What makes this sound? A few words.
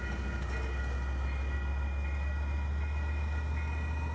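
freight train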